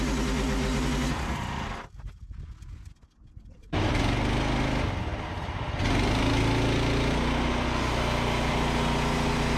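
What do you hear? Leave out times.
Frontier OS27 portable sawmill's engine running steadily.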